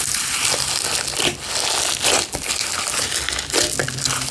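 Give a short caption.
Hands squeezing, stretching and poking glossy slime, giving irregular clusters of sticky clicks and crackling pops, mixed with crinkling from silver tinsel strips and a plastic bag worked into the slime.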